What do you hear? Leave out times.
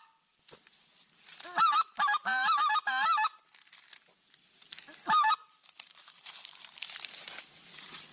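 Goose calling: quick clusters of short, high honks in three bursts.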